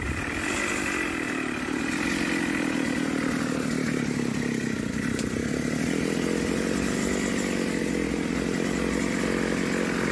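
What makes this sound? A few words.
brushcutter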